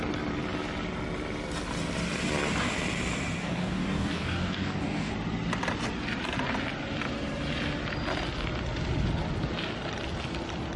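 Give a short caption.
Small motorcycles passing one after another on a narrow lane, each engine note rising and falling in pitch as it goes by.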